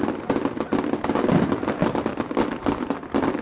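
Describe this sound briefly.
Aerial fireworks display going off in a dense, continuous barrage of bangs and crackles with no real pause between bursts.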